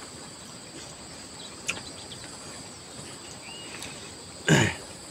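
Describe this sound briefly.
Steady high chirring of insects.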